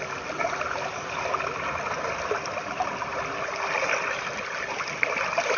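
Steady lapping and sloshing of lake water as a Great Dane swims in, paddling through the shallows.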